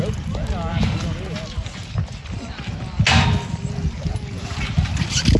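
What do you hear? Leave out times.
Horses moving on arena dirt, with hoofbeats and scattered knocks, under people talking in the background.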